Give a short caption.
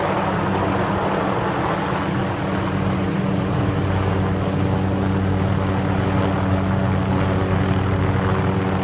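Helicopter flying low overhead, its rotor and engine making a steady, loud drone with a constant hum.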